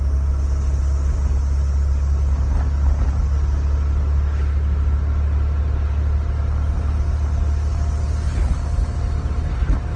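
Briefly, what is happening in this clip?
Porsche 911 SC's air-cooled 3.0-litre flat-six heard from inside the cabin while driving.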